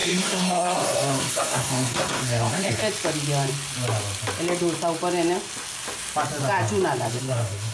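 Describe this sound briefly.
Chopped vegetables in sauce sizzling in a non-stick frying pan while a metal potato masher presses and stirs them to crush the mix. A wavering pitched sound comes and goes through most of it.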